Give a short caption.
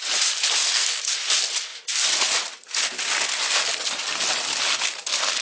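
Aluminum foil crinkling and crumpling as hands fold and press it into a tight packet around the food. The rustling is continuous.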